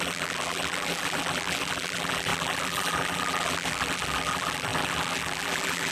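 Steady machinery noise from an automated robotic palletizing line with roller conveyors, with two short high tones about two and a half and three and a half seconds in.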